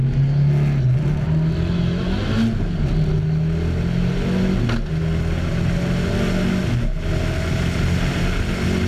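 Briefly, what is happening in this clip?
Audi Quattro A2 Group B rally car's turbocharged five-cylinder engine driven hard at racing speed, its note climbing under acceleration and dropping back at each gearshift or lift, over and over.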